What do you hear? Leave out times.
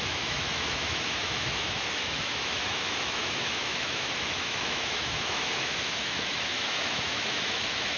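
Bambarakanda Falls, a 263 m waterfall, pouring down bare rock: a steady, unbroken rush of falling water.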